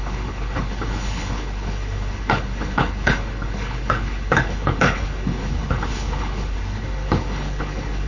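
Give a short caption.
Wooden spoon stirring thick, lumpy churro dough in a stainless steel saucepan, scraping and knocking against the pan's sides.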